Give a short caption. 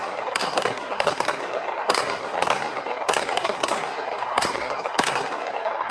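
A shot-timer start beep.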